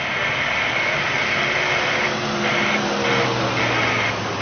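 Jet engines of a Boeing 787 airliner on final approach: a steady rushing hum with a high whine over it, the whine breaking up into short pieces in the second half.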